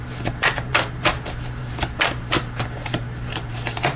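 A deck of message cards being shuffled by hand: a string of about a dozen sharp, irregular card clicks.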